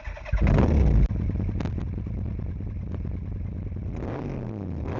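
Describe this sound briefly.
2013 Yamaha Vmax V4 engine firing up through a carbon-fibre slip-on exhaust.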